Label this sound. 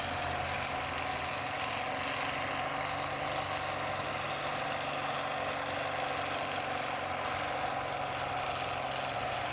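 tractor engine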